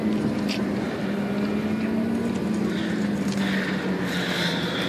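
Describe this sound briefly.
Radio-controlled model airplane's propeller heard in flight: a steady hum whose pitch drifts slightly, over a constant background hiss.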